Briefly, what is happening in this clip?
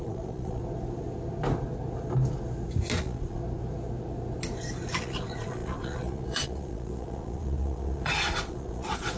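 Slotted spatula scraping and spreading melting butter around a nonstick frying pan.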